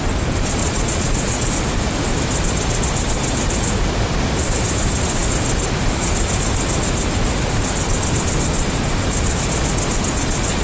Soundscapes > Nature
Subject : Ambience recording of Gergueil, at the start of "Brame" season (Stags shouting). My uncle saw some that boars digged a fair bit around fields and so I was trying to record that. Date YMD : 2025 September 07 19h53 Location : Gergueil 21410 Bourgogne-Franche-Comté Côte-d'Or France. GPS = 47.23784608300959, 4.822730587340072 Facing NW. Hardware : Zoom H2n with a sock as a windcover. Held up in a tree using a Smallrig magic arm. Weather : Processing : Removing 1 gain on side channels. Trimmed and normalised in Audacity. Notes : That night, I recorded with 4 microphones around the village.